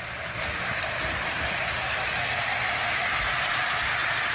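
Model steam locomotive with a single motor running along the track with its freight cars: a steady mechanical whir and rattle that grows gradually louder as it comes closer.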